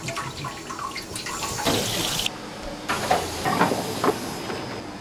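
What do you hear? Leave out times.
Restaurant kitchen prep sounds.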